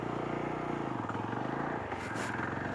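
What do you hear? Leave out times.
Yezdi Roadster's single-cylinder engine pulling away from near standstill and revving up through the gears.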